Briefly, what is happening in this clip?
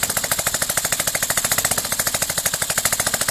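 Stihl 4-MIX single-cylinder four-stroke engine idling with a fast, even beat.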